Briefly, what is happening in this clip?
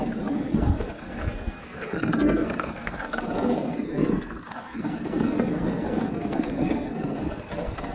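E-mountain bike ridden fast down a dirt trail: a steady rushing of wind over the microphone and tyre noise that swells and eases.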